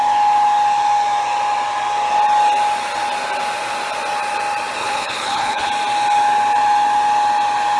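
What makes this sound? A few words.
hair dryer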